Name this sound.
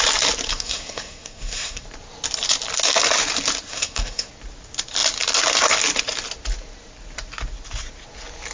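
foil wrapper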